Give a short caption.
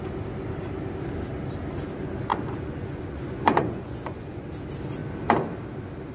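Scattered sharp metallic clicks and knocks as a screwdriver works the screws and nuts loose from the top mounting strip of an air conditioner's condenser coil, over a steady low hum.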